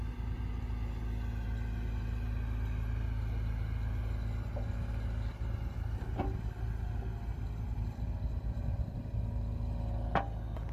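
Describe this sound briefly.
Bobcat 435 mini excavator's Kubota V2403 diesel engine running steadily.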